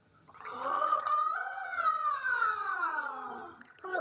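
A high voice drawing out a long wordless 'ooooh', rising in pitch for about a second and then sliding steadily down for about two seconds.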